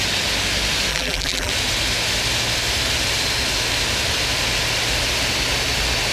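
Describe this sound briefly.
Airbus A320 turbofan engines on the ground.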